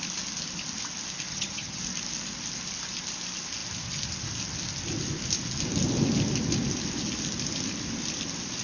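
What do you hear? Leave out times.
Steady rain falling in a mild thunderstorm.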